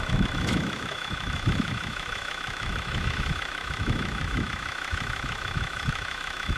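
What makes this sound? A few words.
diesel engine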